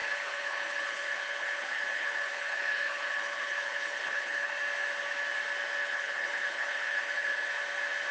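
Electric heat gun running steadily: an even rush of blown air with a steady whine. It is heating an aluminium engine crankcase so the metal expands for pressing in a bearing.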